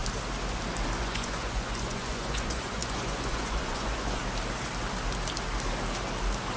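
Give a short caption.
Steady rain with scattered sharp drop ticks, layered over a constant low hum of pure tones near 55 Hz, 117 Hz and 221 Hz.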